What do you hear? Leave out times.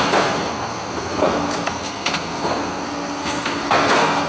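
Sheet-fed printing press running.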